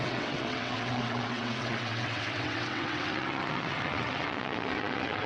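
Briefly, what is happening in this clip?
Avro Lancaster bomber's four Rolls-Royce Merlin piston engines running in a low flypast, a loud, steady propeller drone.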